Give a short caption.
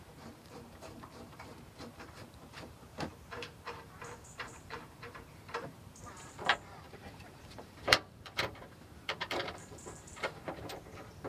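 Wooden lids, a plastic insert and a plywood seat being handled and fitted into a wooden dry separating toilet box: an irregular run of wooden knocks, clicks and taps.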